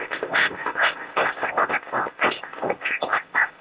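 Small audience applause that cuts off abruptly at the start, leaving faint, scattered handclaps.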